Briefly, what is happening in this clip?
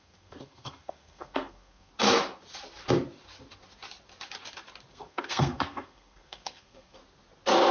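Corded electric staple gun firing staples through plastic sheeting into the wood of a planter box: sharp single shots at uneven intervals.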